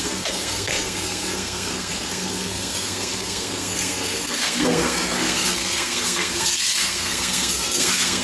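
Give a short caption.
Water splashed again and again onto a wooden bathroom door and tiled wall, rinsing off the cleaning liquid.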